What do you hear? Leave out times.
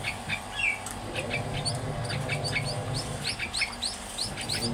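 Munia (emprit) chicks chirping.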